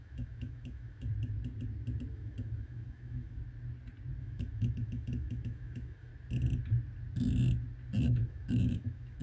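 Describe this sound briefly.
Rifle scope elevation turret with 0.1 mrad clicks being turned by hand: a long run of small, quiet detent clicks.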